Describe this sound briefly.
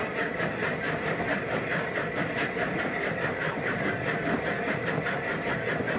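Steam locomotive running, with a fast, even beat and a steady hiss that keep up without a break.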